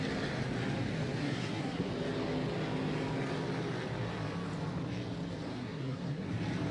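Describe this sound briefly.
Engines of a field of dirt-track sportsman modified race cars running together at racing speed, a steady loud drone of several engines whose pitch shifts as the pack goes around.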